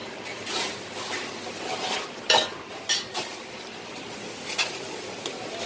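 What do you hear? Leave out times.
Stainless steel mugs and spoons clinking and knocking on a steel counter: a handful of sharp clinks.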